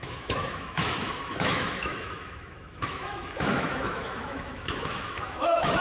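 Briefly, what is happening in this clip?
Badminton rally: sharp racket-on-shuttlecock hits and thuds of players' footwork in quick, irregular succession, echoing in a large hall.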